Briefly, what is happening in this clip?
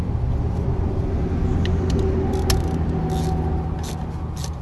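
Metal hand tools clicking and clattering on the engine top as ignition coils and spark plugs are removed.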